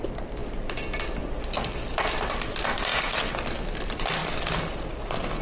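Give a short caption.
A metal spoon scraping and digging into packed Argo cornstarch in a torn-open cardboard box, with the box crinkling.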